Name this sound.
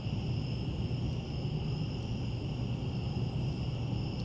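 crickets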